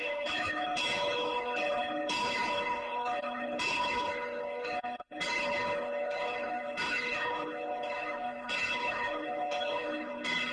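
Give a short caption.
A ring of eight church bells, recast by John Taylor's of Loughborough in 1935, being rung full circle in change ringing.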